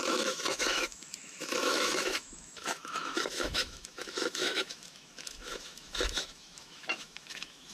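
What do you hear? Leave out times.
Bursts of rustling, crunching and light clattering, as of things being handled.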